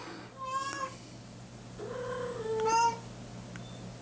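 A house cat meowing twice: a short meow about a second in, then a longer, drawn-out meow that rises in pitch at its end, about three seconds in.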